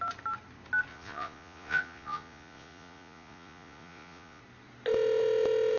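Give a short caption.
Analog desk phone on speakerphone, dialing through a VoIP adapter.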